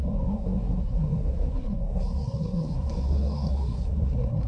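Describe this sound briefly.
Bicycle racing at speed: a steady, loud rumble of wind on the microphone with tyre noise, broken by a few short knocks.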